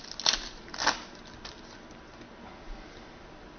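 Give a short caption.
Foil wrapper of a trading-card pack being torn open and crinkled.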